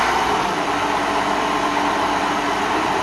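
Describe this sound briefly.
Caterpillar 12G motor grader's six-cylinder diesel engine running steadily.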